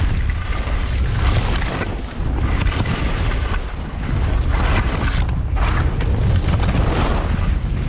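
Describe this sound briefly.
Wind buffeting the microphone with a heavy low rumble as the skier descends. Over it, skis hiss and scrape across the snow in repeated swells with each turn.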